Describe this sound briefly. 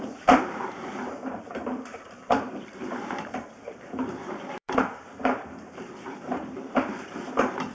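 Sewer inspection camera's push cable being pulled back out of the pipe and fed onto its reel, with a steady run of irregular clicks, knocks and rattles over a low hum.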